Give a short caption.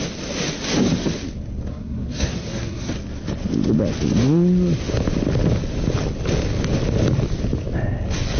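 Plastic rubbish bags rustling and crinkling as they are pulled about in wheelie bins, with irregular knocks and a steady low rumble of handling noise on the microphone.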